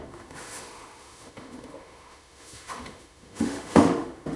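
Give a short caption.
A car door's outer skin panel being lifted off the door frame: scraping and clattering handling noises.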